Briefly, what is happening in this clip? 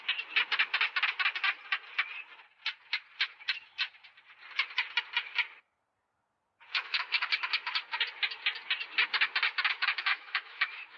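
Gecko chirping.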